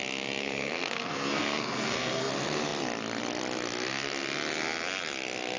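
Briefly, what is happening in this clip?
Several pit bike engines revving hard together, their pitches repeatedly rising and falling as the bikes race.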